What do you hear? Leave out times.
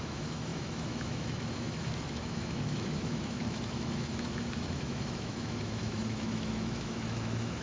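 Steady rushing outdoor background noise with a low hum underneath, and a few faint brief chirps.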